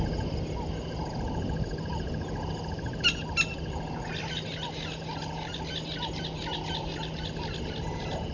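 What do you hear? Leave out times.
High-pitched chirping and twittering calls over a steady drone of insects.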